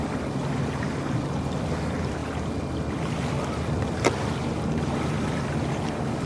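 Steady low rumble of a boat engine out on the river under a soft hiss of wind and water, with one sharp click about four seconds in.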